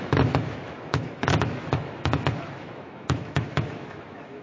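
Fireworks display: a rapid, irregular run of loud bangs from exploding shells, about a dozen in the first four seconds, each dying away in a short echo, then a lull near the end.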